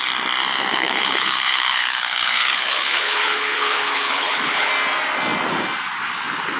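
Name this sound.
model aircraft engine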